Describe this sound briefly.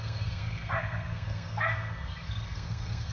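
Dogs barking on and off without let-up.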